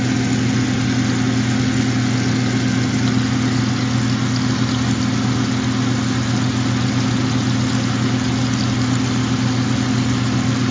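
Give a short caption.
Steady low electrical hum from a kitchen appliance.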